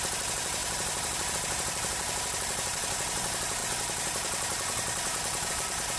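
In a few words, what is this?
air hydraulic jack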